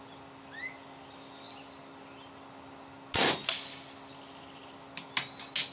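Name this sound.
air rifle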